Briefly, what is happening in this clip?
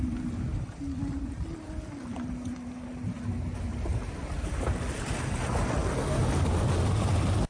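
Toyota Yaris driving through a shallow rocky stream: water splashing and rushing under the tyres over the low rumble of the car.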